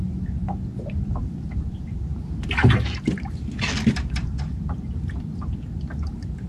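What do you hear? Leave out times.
Small waves lapping and slapping against the side of a small open boat over a steady low rumble.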